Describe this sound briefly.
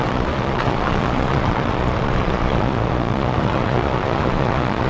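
Ocean surf, a steady rush of breaking waves.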